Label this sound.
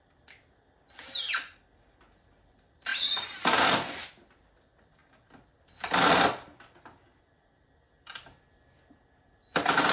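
cordless drill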